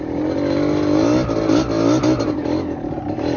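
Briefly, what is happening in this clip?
Yamaha DT two-stroke motorcycle engine being ridden, its pitch rising and falling over and over as the throttle opens and closes.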